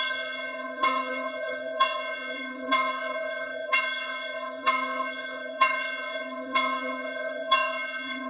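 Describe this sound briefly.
Church bells ringing for Mass: a large bronze bell and smaller bells swinging and striking in a steady, regular rhythm, their tones overlapping into a continuous ring with a pulsing low hum underneath.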